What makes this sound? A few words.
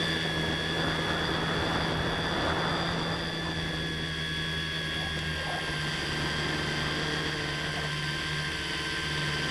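drone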